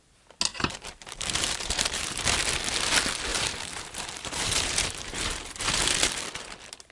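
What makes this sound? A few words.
plastic bag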